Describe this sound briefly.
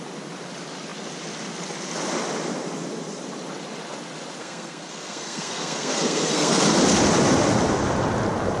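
Black Sea waves breaking on the shore.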